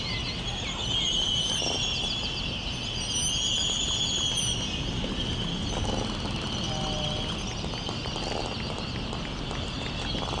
United States Minor Outlying Islands - Laysan albatross soundscape ...
Laysan albatross soundscape ... Sand Island ... Midway Atoll ... laysan albatross calls and bill clappers ... white terns ... canaries ... black noddy ... open lavaliers either side of a fur covered table tennis bat used as a baffle ... background noise ... wind thru iron wood trees ... voices ... doors banging ...